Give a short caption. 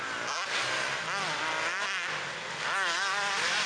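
Honda CR125 two-stroke motocross bikes with full Pro Circuit exhausts, revving hard. The engine pitch rises and falls again and again as the riders work the throttle and gears through the track.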